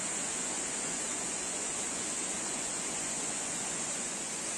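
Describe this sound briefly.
Rushing water of a rocky mountain river, a steady even roar.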